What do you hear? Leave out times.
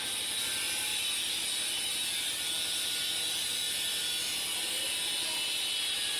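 Handheld electric tile cutter, angle-grinder type, running at speed and cutting through ceramic tiles.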